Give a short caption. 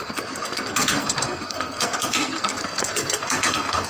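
Motor-driven rotisserie spits turning: a steady mechanical whine under a fast, continuous clatter from the sprocket gear drive, with louder clicks at irregular intervals.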